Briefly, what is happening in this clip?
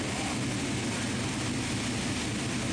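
Dodge Ram SRT-10's 8.3-litre V10 running steadily.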